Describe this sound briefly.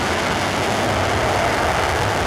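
F-35 Lightning II taking off on afterburner.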